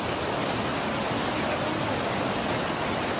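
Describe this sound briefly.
Waterfall rushing: a steady, even rush of falling water.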